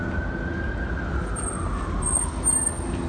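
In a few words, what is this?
siren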